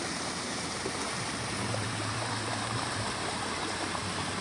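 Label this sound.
water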